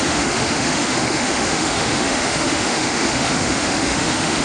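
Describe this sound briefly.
Waterfall in full flow pouring over stepped rock ledges and rushing through a rocky stream: a steady, loud rush of water.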